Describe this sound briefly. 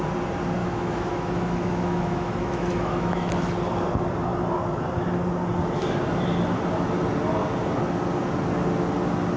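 An MTR M-Train electric multiple unit standing at the platform with its doors open, its onboard equipment humming steadily with a few constant low tones.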